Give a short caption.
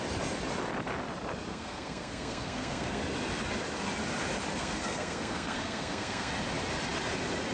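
Freight cars of a Florida East Coast Railway train rolling past at close range: a loud, steady noise of steel wheels on rail that carries on without a break.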